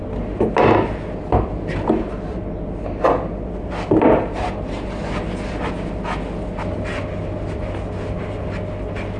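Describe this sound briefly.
A large kitchen knife cutting pastry dough into pieces on a wooden cutting board: a scattering of sharp knocks as the blade meets the board.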